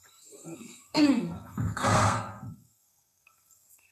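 A person clearing their throat and coughing: two short bursts, about one and two seconds in.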